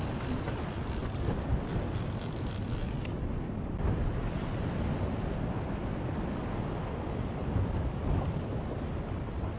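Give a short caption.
Sea surf breaking and washing over a rock ledge in a steady rush, with wind buffeting the microphone.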